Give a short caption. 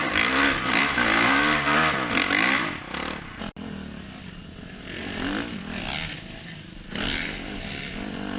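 Dirt bike engine heard close from the rider's helmet, revving up and down as the bike is ridden hard along a rough trail, with knocks and rattles over the bumps.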